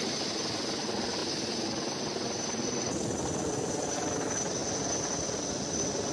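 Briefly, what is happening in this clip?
Helicopter hovering overhead.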